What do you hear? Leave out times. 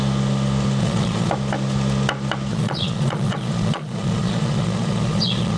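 A forged 52100-steel kitchen knife chopping carrot on a wooden cutting board: a fast run of knocks.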